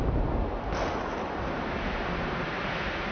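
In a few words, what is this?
thunder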